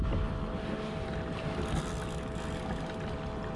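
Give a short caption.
Sounds on a plastic fishing kayak at sea: water against the hull with a handful of short knocks from the rod and gear on the deck.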